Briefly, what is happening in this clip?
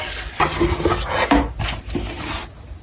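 Satin ribbon rubbing and sliding as it is untied from a cardboard gift box, with small taps and rustles of handling.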